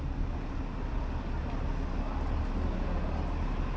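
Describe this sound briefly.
City street traffic.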